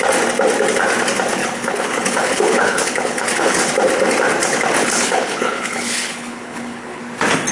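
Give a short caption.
Black-tailed prairie dog running in a plastic exercise wheel: a fast, continuous plastic rattle and clatter of the spinning wheel and scrabbling claws. It comes in long spells.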